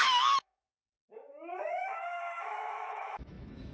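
A dog howling: one long howl, rising in pitch and then held, about two seconds long, beginning just over a second in. Right at the start there is a brief loud wavering sound lasting about half a second.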